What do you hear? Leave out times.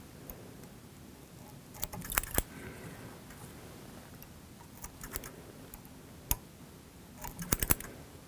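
Fly-tying scissors snipping bucktail fibres against the hook shank to taper them: scattered short, sharp snips, some in quick runs of two or three.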